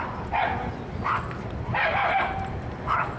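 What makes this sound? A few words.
animal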